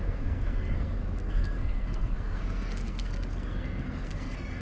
container harbour Köln Niehl, early evening harbour ambience, the scrapyard is quiet, workers have left. distant sounds of the container terminal vis-a-vis
(Sony PCM D50, DPA4060)